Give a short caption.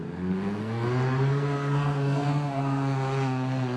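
Two drag-racing cars launching at full throttle: a Ferrari 360 Spider's V8 and a Smart car powered by a turbocharged snowmobile engine.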